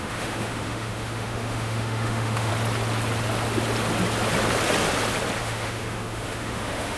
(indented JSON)
{
  "title": "Bluffers Park, Scarborough, ON, Canada - Waves of Lake Ontario 1",
  "date": "2019-08-15 15:07:00",
  "description": "Waves breaking against rocks placed to prevent shoreline erosion.",
  "latitude": "43.71",
  "longitude": "-79.23",
  "timezone": "GMT+1"
}